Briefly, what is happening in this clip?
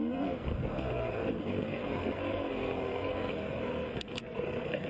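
Dirt bike engine running under load on a rough trail, its pitch rising and falling as the rider works the throttle.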